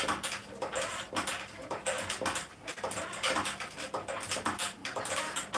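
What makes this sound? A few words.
stepper machine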